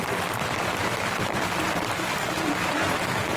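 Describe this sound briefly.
Steady rain falling on a tent, a dense patter of close drop taps over an even hiss.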